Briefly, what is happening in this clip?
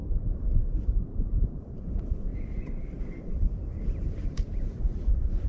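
Wind buffeting the microphone.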